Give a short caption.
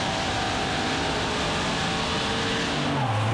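Holden Commodore ute's engine running hard under load on a chassis dyno, loud and steady.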